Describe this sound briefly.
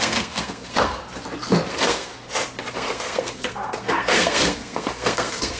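A cardboard shipping box being cut open with a utility knife and its walls pulled down.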